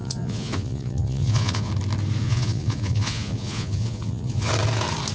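Black plastic wrapping of a shipping parcel crinkling and crackling irregularly as it is gripped and opened by hand.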